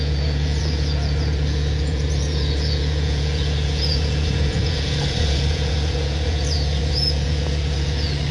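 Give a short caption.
An engine running steadily with a low drone, with birds chirping over it.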